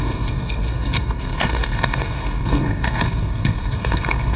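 Dyed gym chalk crunching and crumbling as hands press into it and squeeze a chunk, a dry powdery rustle broken by scattered sharp cracks as pieces snap, the loudest a little under one and a half seconds in.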